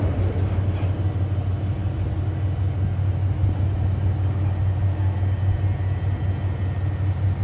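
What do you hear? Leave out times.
Diesel freight locomotive, a JR Freight DF200 diesel-electric, with its engine running in a steady low drone that slowly grows louder.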